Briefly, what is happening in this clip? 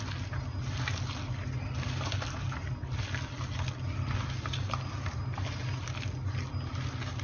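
Gloved hands kneading raw lamb mince in a stainless steel bowl: irregular wet squelching and slapping of the meat, over a steady low hum.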